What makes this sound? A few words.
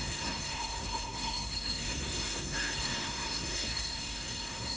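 diesel locomotive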